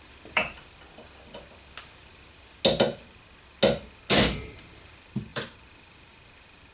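Hammer striking a steel punch against the spindle bearing nut of a Cormak ZX 7045 mill quill held in a vise, tapping the nut round to tighten the bearing preload. A few light taps about half a second in, then a run of sharper metallic strikes between about two and a half and five and a half seconds in, the loudest near the middle.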